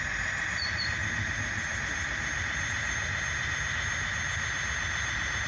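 Electric drive motor and gears of an RC scale Unimog with a front sweeper whining steadily as the truck crawls forward over wooden boards, with a low rumble underneath.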